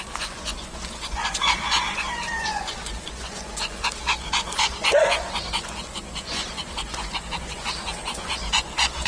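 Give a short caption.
Dog sounds on a walk: a dog panting.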